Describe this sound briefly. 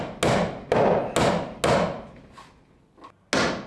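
Hand hammer nailing reclaimed wooden decking boards onto a plywood wall.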